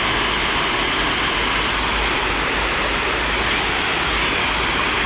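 Steady rushing noise of flowing river water, even throughout with no distinct splashes or other events.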